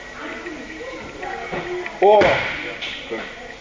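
A body landing on a judo training mat after a throw: one sharp slap of the fall about two and a half seconds in, the loudest sound here.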